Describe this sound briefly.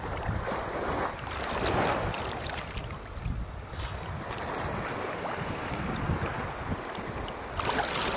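Shallow seawater splashing and sloshing at the surface close to the microphone, with wind buffeting the microphone.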